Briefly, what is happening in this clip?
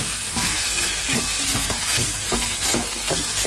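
Freshly added beef mince frying and sizzling in a frying pan with onions and spices, while a spatula stirs it with frequent short scrapes and taps against the pan to keep it from sticking.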